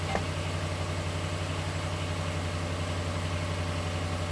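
Pickup truck engine idling steadily, with one sharp click about a third of a second in.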